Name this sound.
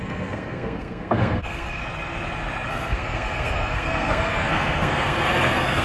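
garbage truck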